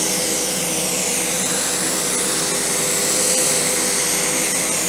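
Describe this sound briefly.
Aerosol can of 3M Super 77 spray adhesive spraying in one long steady hiss as it is swept over carpet, coating it with glue. A faint steady hum runs underneath.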